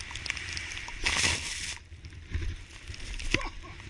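Skis running through deep powder snow, heard from a helmet-mounted camera: a steady rumble of wind on the microphone, with a louder hiss of snow spray between about one and two seconds in.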